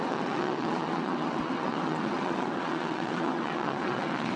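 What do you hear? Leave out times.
Late model stock car V8 engines running at speed on a paved oval, several engines at once. Their notes rise and fall as the cars come and go and change throttle.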